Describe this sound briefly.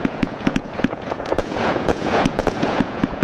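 Fireworks display firing a continuous barrage: many sharp bangs and pops of bursting shells in quick succession, with stretches of hissing crackle between them.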